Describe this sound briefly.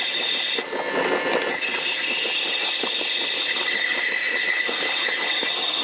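Vapor honing cabinet blasting an aluminum carburetor body: a steady hiss of wet abrasive slurry and compressed air from the nozzle.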